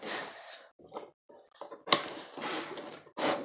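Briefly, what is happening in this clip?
Cardboard box and its packing being handled.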